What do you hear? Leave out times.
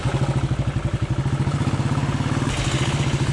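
Motorcycle engine running while riding, with a steady low pulsing beat under road noise.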